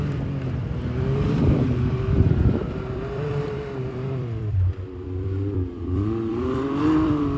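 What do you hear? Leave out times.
Can-Am Maverick X3 XRS side-by-side's engine revving up and down over and over as it is driven hard through snow and over jumps.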